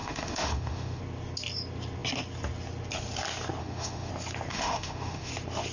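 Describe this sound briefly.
Small plastic toy pieces and plastic packaging handled by hand: scattered light clicks and taps.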